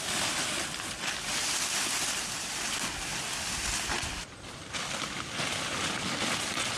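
Dry grass and dead leaves rustling and crunching as someone pushes through them on foot, with sharp snaps of dry stems, one louder snap about halfway through and a brief lull soon after.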